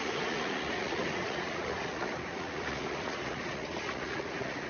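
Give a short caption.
Steady noise of a vehicle driving on a wet mountain road in heavy rain: tyre, wind and rain noise with a faint low hum.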